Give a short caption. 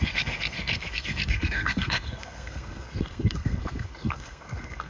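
A pug panting fast and evenly, mouth open, as it cools itself down while resting in summer heat.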